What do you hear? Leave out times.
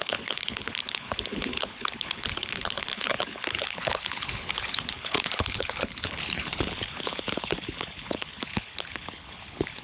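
Rain, heard as a hiss full of many sharp, irregular taps and crackles.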